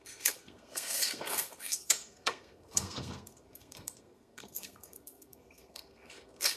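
Close-up eating of crab legs: meat pulled from the shell with the mouth and chewed, making irregular wet clicks and smacks. The clicks thin out for a couple of seconds past the middle.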